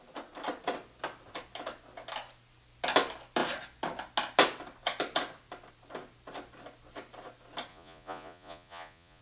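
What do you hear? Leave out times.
Irregular clicks and taps of a screwdriver and hands on the plastic back cover of an LCD TV as its screws are worked out, with a few louder knocks.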